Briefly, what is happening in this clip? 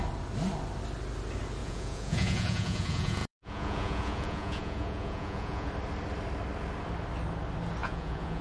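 A vehicle engine idling with a steady low drone, with a few sharp metallic clinks from tools at a truck's dismantled front wheel hub and brake caliper.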